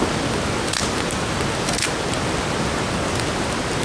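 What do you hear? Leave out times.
Steady rush of a nearby waterfall, with the crackling and snapping of a small bundle of dry twigs catching fire.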